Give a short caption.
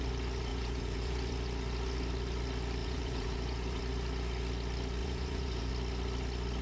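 Zenith STOL CH750 light aircraft's engine and propeller idling steadily on the ground.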